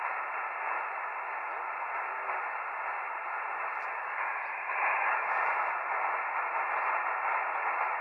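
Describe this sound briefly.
Single-sideband receiver hiss from an amateur radio transceiver tuned across the 2 m downlink of the FunCube-1 (AO-73) satellite.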